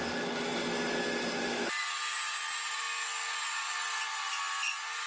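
Bandsaw driven by a treadmill motor through a link belt, running steadily while it cuts through a wooden board. The motor is running a little slow and the belt is slipping a bit.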